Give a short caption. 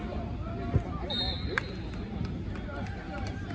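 Indistinct voices of players and coaches talking and calling out across a football practice field, over a steady low rumble.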